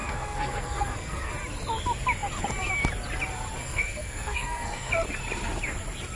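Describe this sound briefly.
Free-range flock of Rhode Island Red and local chickens clucking and calling, many short overlapping calls scattered throughout.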